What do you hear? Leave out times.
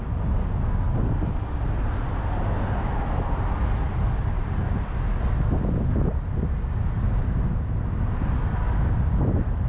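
Road traffic heard from a moving bicycle: cars pass in the adjacent lanes, their tyre and engine noise swelling up and fading several times, over a steady low rumble of wind on the microphone.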